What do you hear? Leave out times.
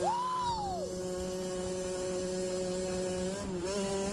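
A 1989 Kawasaki KX80's single-cylinder two-stroke engine running at speed with a high buzzing note.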